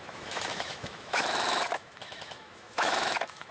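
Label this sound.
airsoft gun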